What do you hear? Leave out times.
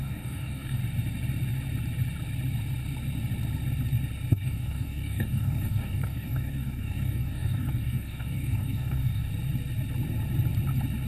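Underwater scooter's motor and propeller running steadily, heard through a GoPro housing underwater.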